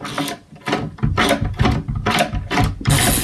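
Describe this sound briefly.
Chrome lever door handle being worked up and down.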